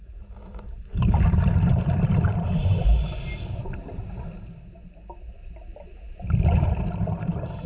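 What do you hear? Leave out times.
Scuba diver breathing through a regulator underwater.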